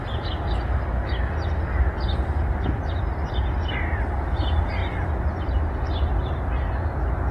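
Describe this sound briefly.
Birds calling: a steady scatter of short high chirps.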